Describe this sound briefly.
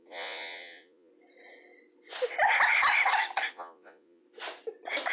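A person laughing.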